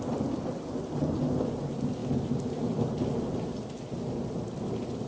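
Thunderstorm: a rumble of thunder over steady rain, loudest at the start and slowly dying away.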